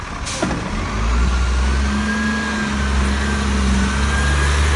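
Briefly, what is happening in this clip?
Automated side-loader garbage truck working its hydraulic pickup arm: the diesel engine revs up in spells to drive the hydraulics, with a whine that rises and falls, and several sharp knocks as the cart is grabbed, tipped into the hopper and set down.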